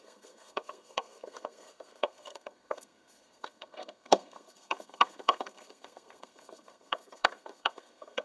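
Screwdriver turning the screws of a plastic air filter housing cover down snug, an irregular run of small clicks and scrapes, with a few sharper clicks about halfway through and near the end.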